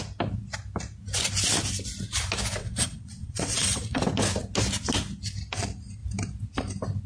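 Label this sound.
paper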